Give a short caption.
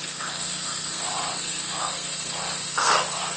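Outdoor wildlife ambience at dusk.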